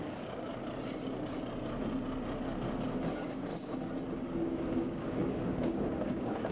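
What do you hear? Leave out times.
D19E diesel-electric locomotive's engine running with a steady low drone.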